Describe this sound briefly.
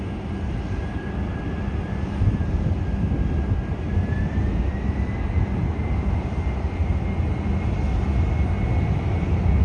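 Boeing 767-300ER freighter's twin General Electric CF6 turbofans spooling up to takeoff thrust.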